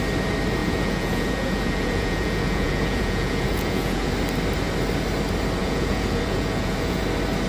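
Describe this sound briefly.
Steady hum and rushing of a TER train standing at the platform, its onboard ventilation and auxiliary equipment running.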